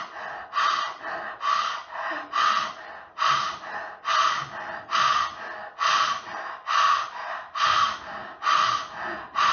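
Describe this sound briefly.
Simha Kriya (lion breath).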